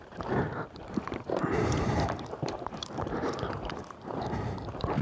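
Footsteps of a person walking: irregular scuffs and clicks.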